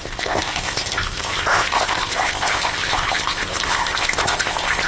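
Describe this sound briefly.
Small mountain creek trickling and splashing over rocks while a water container is held in the flow to fill it, with small clicks and splashes from the handling.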